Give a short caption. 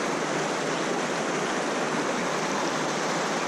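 Running water of the New River flowing past the campsite, a steady even rush with no breaks.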